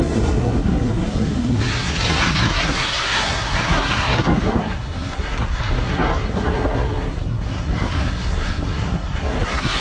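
Wind buffeting the camera's microphone during a fast ski descent, a heavy steady rumble. About one and a half seconds in, skis start hissing and scraping over the firm groomed snow in uneven surges.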